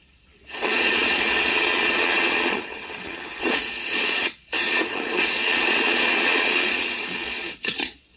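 Homebrew regenerative shortwave receiver hissing with band static as it is tuned, cutting out briefly at the start and again around four and a half seconds in. Near the end a whistle sweeps down in pitch as the tuning crosses a signal.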